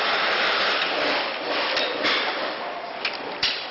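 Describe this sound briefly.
A few sharp single paintball marker shots over a steady rushing noise.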